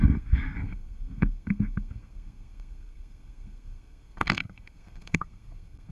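Water sloshing and gurgling against a GoPro's waterproof housing as it is dipped at the surface of a partly frozen lake, heard muffled through the housing. A dense churn in the first second gives way to scattered knocks and clicks, with a cluster about four and a half seconds in and another near the end.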